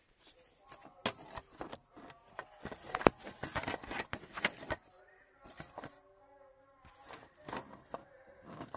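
Handling noise from a phone that is recording: a run of clicks and knocks, the loudest about three seconds in, as it is moved about and set down on a wooden workbench.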